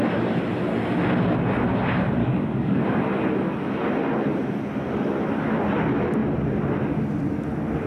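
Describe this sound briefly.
Boeing 737-500's twin CFM56-3 turbofan engines as the jet passes low overhead and climbs away on a missed approach.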